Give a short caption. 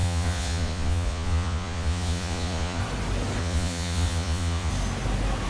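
Steady low rumble with an even hiss of background noise and no distinct events.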